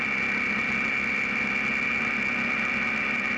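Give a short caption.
BMW F650 GS motorcycle cruising at highway speed: a steady engine drone mixed with wind and tyre noise.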